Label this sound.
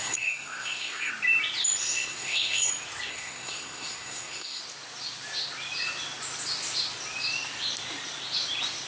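birds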